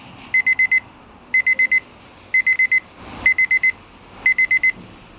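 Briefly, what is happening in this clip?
Oregon Scientific WR-602 portable weather radio sounding Weather Radio Canada's monthly alert test: two long, loud, steady alert tones.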